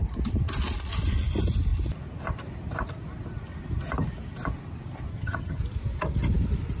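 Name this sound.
knife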